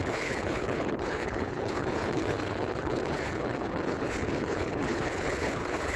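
Storm wind blowing hard across the microphone, mixed with heavy surf breaking against a rock breakwater, a steady unbroken rush.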